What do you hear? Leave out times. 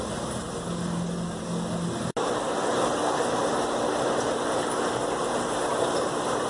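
Steady hum and hiss of running aquarium equipment, air pumps and bubbling water, with no speech.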